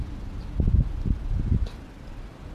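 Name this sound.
wind noise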